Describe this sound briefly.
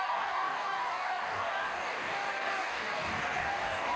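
Basketball game in a gymnasium: the ball bouncing on the court, players' shoes on the floor, and a crowd of student spectators shouting throughout, echoing in the hall.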